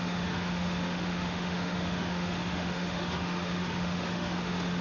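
Steady low hum with an even hiss: background room tone, with a couple of very faint small ticks.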